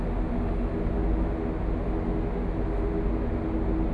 Longshan Temple Station, Taipei - Air-conditioning noise
Air-conditioning noise, Sony PCM D50 + Soundman OKM II